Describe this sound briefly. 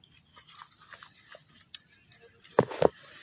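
Steady high-pitched insect chorus.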